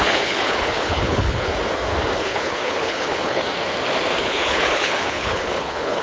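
Shallow surf washing in: a steady rush of foaming water that swells at the start and again about four and a half seconds in, with wind rumbling on the microphone.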